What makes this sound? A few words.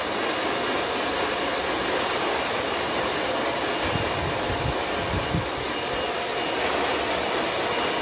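hair dryer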